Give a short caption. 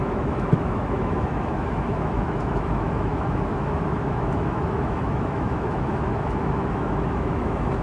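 Airbus A330-300 cabin noise in cruise: a steady, even rush of airflow and engines with a faint underlying hum.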